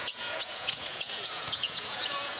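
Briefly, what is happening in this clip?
A basketball dribbling and bouncing on a hardwood gym floor during play, with a background of many voices from players and spectators, echoing in a large hall.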